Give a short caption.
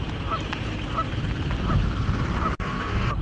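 A flock of Canada geese honking: repeated short calls over a steady low rumble.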